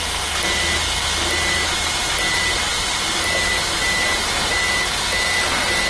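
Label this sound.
stepper motor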